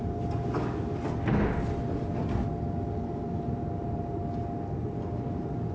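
A single sharp thud, a little under one and a half seconds in, over a steady low hum and room noise with a faint steady tone.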